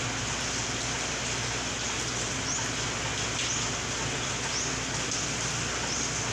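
Steady hiss of rain falling during a typhoon, with a couple of sharp drip taps and a few short, high rising chirps.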